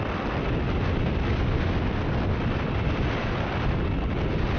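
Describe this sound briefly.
Steady rush of wind over the rocket's onboard camera microphone as it descends. The hiss thins briefly several times, and a faint high whistle comes and goes.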